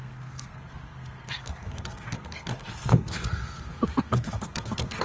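Golden retriever puppy scrabbling about on a plastic slide: claws clicking and scraping on the plastic in quick irregular bursts, busiest in the second half, with a few short low grunts mixed in.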